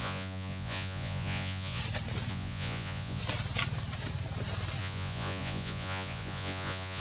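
Outdoor ambience: a steady low hum with scattered light crackles and rustles, and faint, short high-pitched chirps now and then.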